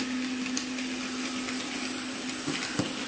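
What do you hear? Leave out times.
H0-scale model train passing: the red diesel locomotive's motor gives a steady hum that fades as it goes by, while the wheels of the trailing passenger coaches keep up a light, irregular ticking over the rail joints.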